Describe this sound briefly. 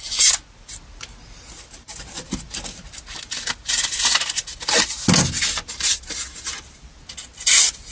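A thin steel blade scraped in short, separate strokes across a small white block, shaving off thin curls.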